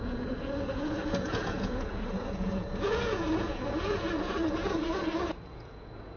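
A 550 brushed electric motor and drivetrain of a 1/8-scale RC rock crawler whining under load as it climbs rock, the pitch wavering up and down with throttle. About five and a half seconds in the whine cuts off abruptly, leaving a quieter background.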